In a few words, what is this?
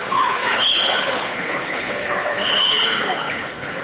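crowd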